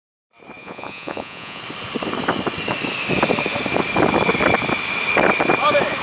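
Jet engines of Northrop F-5E/M Tiger fighters, twin J85 turbojets each, running on the runway: a steady high turbine whine over a rough, crackly rumble. It starts about half a second in and grows louder.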